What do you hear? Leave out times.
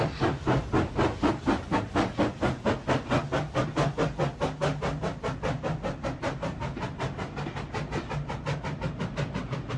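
Steam locomotive pulling away with a train of coaches.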